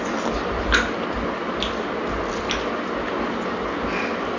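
People eating a rice meal by hand: quiet chewing and squishing, with a few light clicks, the clearest about a second in.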